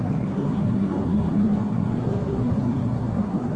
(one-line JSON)
{"title": "Suffex Green Ln NW, Atlanta, GA, USA - A Curve In the Road", "date": "2019-02-04 17:32:00", "description": "This recording was made along a bend in the road near a leasing office. The recording features cars and golf carts traveling around the bend, birds, relatively indistinct speech from people walking along one side of the road, and an overhead plane. Recording done with a Tascam Dr-22WL and a dead cat windscreen. Some EQ was applied to cut out rumble in the low end.", "latitude": "33.85", "longitude": "-84.48", "altitude": "287", "timezone": "America/New_York"}